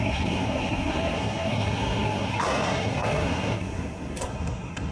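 A steady rush of water in a ship's public bath. About two and a half seconds in, a sliding door opens with a sharp rattle and a second knock half a second later, and then the rush falls away.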